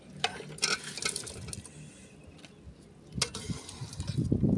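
Chopped apple gourd pieces tipped into a pot of simmering chana dal with a splash, then a metal ladle clinking and scraping against the aluminium pot as the vegetables are stirred in, the stirring loudest near the end.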